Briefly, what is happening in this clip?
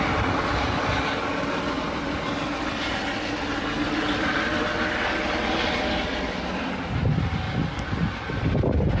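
A steady engine drone holding several pitches.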